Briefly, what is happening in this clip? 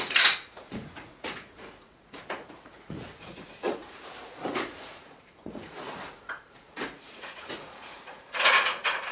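Irregular rustling, scraping and knocks of a coil of flexible plastic pipe being handled, unrolled and fed up along a wall, with a few footsteps.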